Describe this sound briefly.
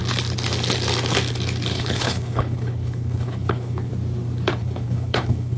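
Packaging being opened by hand: irregular crinkling, rustling and tearing with scattered sharp clicks, over a steady low hum.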